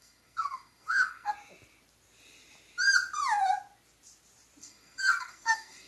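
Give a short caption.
Four-week-old beagle puppies whining and yelping as they wrestle: short high squeals that slide down in pitch, in three clusters.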